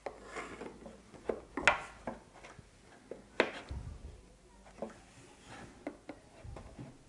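Wooden sliding puzzle box being handled: scattered small wooden clicks and knocks as its sliding pegs are pushed in and out, the sharpest about one and a half and three and a half seconds in.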